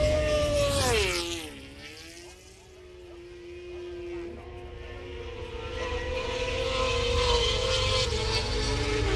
Silverstone Circuit, Towcester, UK - british motorcycle grand prix 2013 ...
moto2 fp1 2013 ...